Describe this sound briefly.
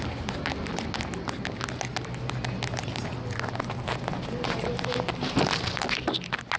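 Handling noise on a phone's microphone: dense crackling and rustling as the phone rubs against a hand or clothing, over a low steady hum.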